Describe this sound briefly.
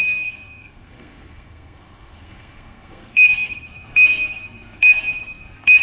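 Built-in buzzer of a Retekess T-AC03 keypad access controller giving short, high beeps as keys are pressed.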